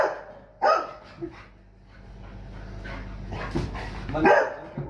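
Golden retriever barking in about four short, loud barks, two near the start and two near the end, at food held out of its reach.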